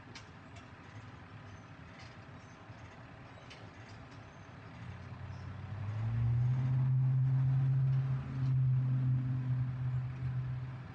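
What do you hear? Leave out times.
A heavy truck's engine running.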